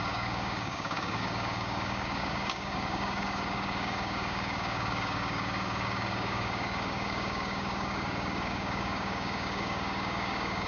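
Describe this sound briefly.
Small diesel engine running steadily, driving the hydraulic press of a clay brick-making machine, with a few light knocks late on.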